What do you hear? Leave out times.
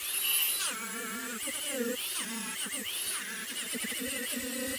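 Small rotary tool running with a felt polishing cone, buzzing as the felt is pressed onto an opal charged with diamond paste.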